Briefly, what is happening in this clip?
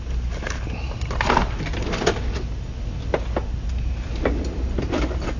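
Scattered clicks and light clatter of small items being handled on a workbench.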